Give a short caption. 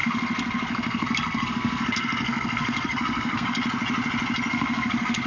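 Backhoe loader's diesel engine running steadily, with faint scattered ticks.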